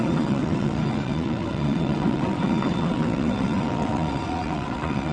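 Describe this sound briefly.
Cat 320 hydraulic excavator's diesel engine running steadily under load while it digs in a riverbed.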